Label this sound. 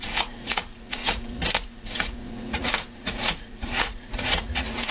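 foam carving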